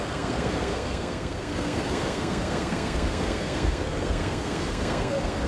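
Steady rush of wind and sea between two ships running alongside each other, with wind gusting on the microphone.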